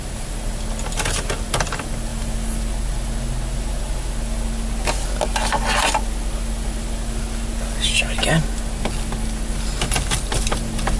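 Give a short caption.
2002 Dodge Caravan engine idling steadily, heard from inside the cabin as a low hum.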